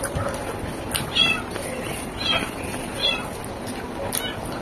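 Several short, high-pitched animal calls, about a second apart.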